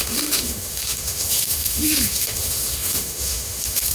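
Gloved hands scraping and rummaging through loose dry soil and leaf litter, with scattered light scratches and ticks. Two short low hooting notes, rising then falling, sound about a second and a half apart.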